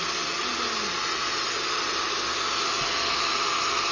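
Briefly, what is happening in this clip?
Electric blender motor grinding dry toasted sticky rice into powder in a glass jar.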